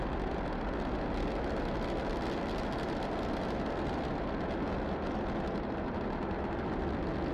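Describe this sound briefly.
Starship prototype's Raptor rocket engines firing during ascent, a loud, steady, dense rushing noise that holds without a break.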